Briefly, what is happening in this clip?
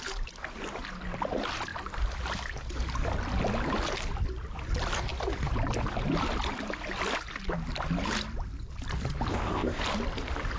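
Double-bladed kayak paddle dipping and pulling through calm river water, stroke after stroke, with water splashing and dripping off the blades.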